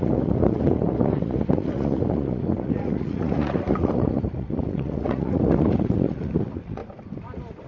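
Wind rumbling on the microphone over open water, with boat and water sounds beneath it; it eases off near the end.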